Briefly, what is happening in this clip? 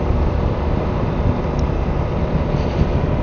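Honda Forza 250 scooter riding at a steady cruise.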